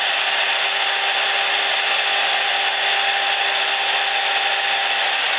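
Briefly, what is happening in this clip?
High-speed spindle of a five-axis CNC machining centre running with a steady whine while its small end mill cuts a stone block under water coolant, with an even noise of cutting beneath it.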